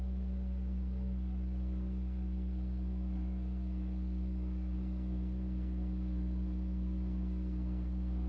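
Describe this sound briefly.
Honda S2000 four-cylinder engine idling steadily after a cold start, heard at the tailpipes through an Amuse R1 Titan exhaust, TODA manifold and decat pipe.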